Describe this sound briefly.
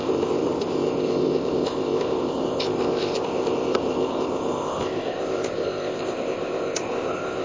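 PT-1 petrol camping stove burning with a steady rushing noise that starts suddenly as the burner is lit. The stove is still warming its own tank, so the burn is not yet at full strength. Scattered clinks of a metal spoon and pot over it.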